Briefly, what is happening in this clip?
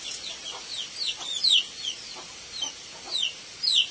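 Domestic chicks peeping.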